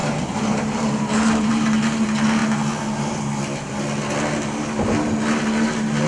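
HO-scale brass model of a Southern Pacific MK-10 2-8-2 steam locomotive running along the track, its can motor and gearing giving a faint, steady hum.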